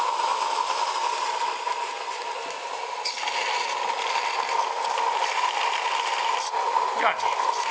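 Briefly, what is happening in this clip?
Live-steam garden-scale model locomotive hissing steadily with a thin whistling tone as it is steamed up.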